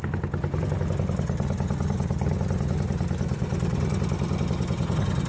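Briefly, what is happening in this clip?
1979 Yamaha XS650 Special's air-cooled 650 cc parallel-twin engine idling steadily while warming up after a cold start.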